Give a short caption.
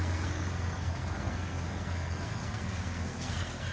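Steady engine drone and road noise inside the cab of a moving vehicle, with a constant low hum underneath.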